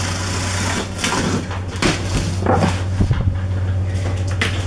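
A box cutter slitting the packing tape along the top of a cardboard box, a short steady hiss, followed by the cardboard flaps being pulled open with a few sharp knocks and rustles.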